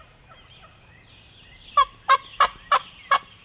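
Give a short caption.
Turkey calling.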